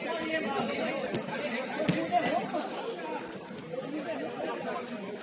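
Indistinct chatter of several people's voices, overlapping, with no clear words. Two short sharp knocks stand out, about a second in and again about a second later.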